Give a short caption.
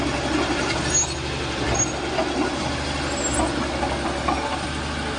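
Heavy diesel earthmoving machinery running steadily, a low engine drone with scattered short metallic clanks and squeaks over it.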